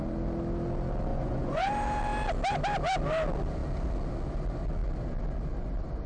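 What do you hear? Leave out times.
2020 Chevrolet Corvette C8's 6.2-litre V8 at full throttle, heard from inside the cabin. Its revs climb and drop again and again as the eight-speed dual-clutch gearbox upshifts through the gears toward 100 mph.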